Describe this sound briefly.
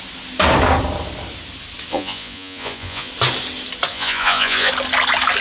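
Hot milk poured from a stainless steel stockpot into a barrel of milk.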